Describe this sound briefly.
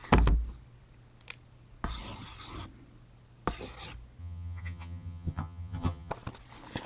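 Hands opening and handling a cardboard trading-card box close to the microphone: scraping and rustling of cardboard and packaging, with several dull thumps as the box is knocked against the table.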